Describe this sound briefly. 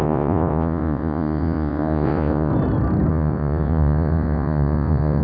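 Diesel tractor engines running steadily at road speed in high gear, mixed with the rush of wind and tyre noise on the microphone.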